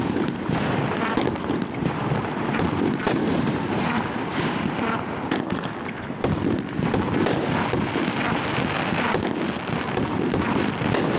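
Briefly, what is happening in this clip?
A 500 g multi-shot fireworks cake firing white strobe shells.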